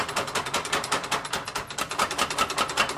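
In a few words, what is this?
forge machinery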